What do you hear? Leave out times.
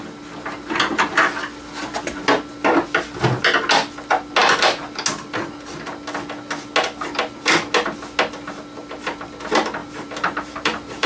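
Irregular clicks, taps and knocks of hands working at the plastic housing of an exercise-machine control console as it is taken apart, over a steady hum.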